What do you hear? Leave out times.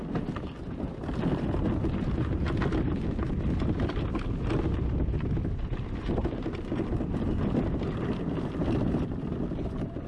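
Electric ATV riding over rough ground: wind buffeting the microphone over a continuous low rumble from the tyres, with many small knocks and rattles from bumps.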